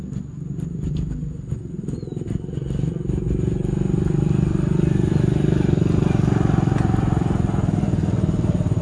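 A motor vehicle's engine, growing louder over about five seconds and then running steadily. A bird chirps faintly early on.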